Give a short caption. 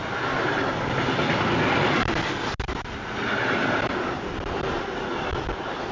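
Container freight wagons rolling past close by, a steady loud rumble and rush of wheels on the rails, with a few very brief dropouts.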